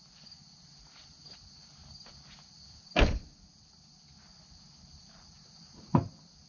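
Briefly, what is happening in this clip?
Four loud, sharp knocks or thuds, irregularly spaced, over faint steady background hiss.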